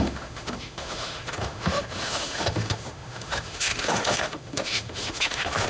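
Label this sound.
notebook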